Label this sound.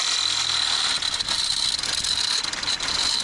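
drill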